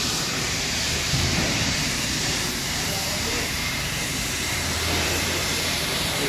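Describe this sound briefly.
Steady hissing noise at a ship-breaking yard, with a low hum that comes and goes and a few faint knocks.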